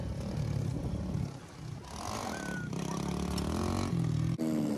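Small off-road vehicle engine running and revving, its pitch rising and falling as it labours through deep water with several riders aboard. The sound drops briefly about one and a half seconds in and changes abruptly near the end.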